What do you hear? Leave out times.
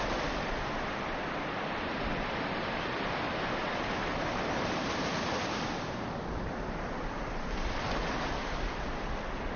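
Ocean waves lapping on the shore.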